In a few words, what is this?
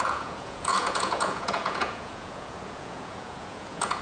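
hand tool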